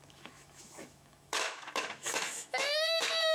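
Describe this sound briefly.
A toddler crying.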